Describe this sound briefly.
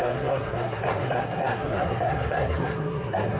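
Santol fruit being grated on a metal box grater.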